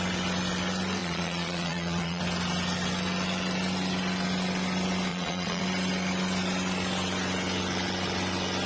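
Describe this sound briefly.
55 HP tractor diesel engine running hard at a steady, held pitch, straining under load in a tractor tug-of-war pull.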